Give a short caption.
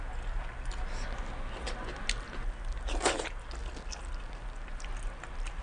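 A person slurping instant noodles off chopsticks and chewing wetly.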